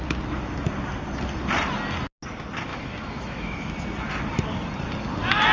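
A penalty kick on an artificial-turf pitch: the ball is struck with a sharp thud, then players break into loud shouting and cheering as it goes in.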